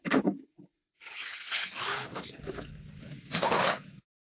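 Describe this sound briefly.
Short, abruptly cut snatches of workshop sound from stripping down an old scooter: metal parts knocking, rattling and scraping.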